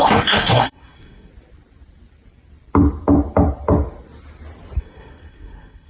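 Four quick knuckle knocks on a wooden dresser drawer front, about three a second, each with a short hollow ring, coming about halfway through. A brief jumble of other sound fills the first second.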